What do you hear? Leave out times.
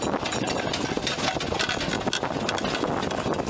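Minimum-gauge steam train running slowly: a steady clatter of the wheels and running gear, heard from an open wagon close behind the locomotive.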